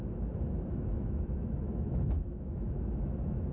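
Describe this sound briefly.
Steady low rumble of wind buffeting the microphone while riding along the road, with little change throughout.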